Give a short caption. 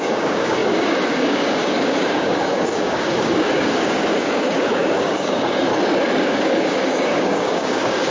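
Class 754 'Nurek' diesel-electric locomotive pulling a passenger train away and passing close.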